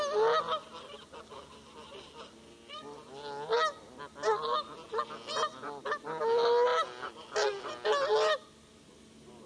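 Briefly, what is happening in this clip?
Canada geese honking repeatedly in bouts of short calls.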